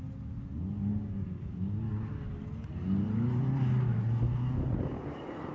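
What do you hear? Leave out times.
Skoda Favorit rally car's four-cylinder engine revving hard.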